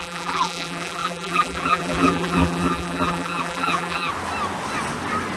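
Large birds calling in flight: a quick run of short, repeated calls, about three a second, that thins out near the end, over faint wind.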